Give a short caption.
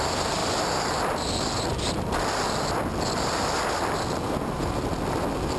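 Steady rush of wind over the onboard camera's microphone as the Skywalker FPV plane flies low.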